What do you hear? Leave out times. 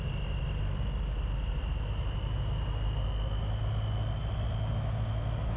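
Big-rig semi trucks' diesel engines running and pulling away, a steady low rumble.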